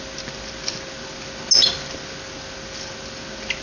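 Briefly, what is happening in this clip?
A few faint, short high clicks and squeaks from European goldfinches feeding.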